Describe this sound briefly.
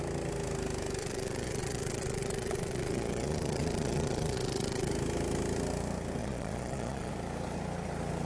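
Cub Cadet XS3 76 SWE three-stage snowblower's 420 cc OHV petrol engine running steadily under load as its augers chew through wet, slushy snow and throw it out the chute. The engine note shifts a little as the load changes.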